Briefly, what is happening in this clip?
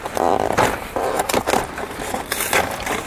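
Irregular clicks, knocks and crinkling as tools and plastic are handled on pavement.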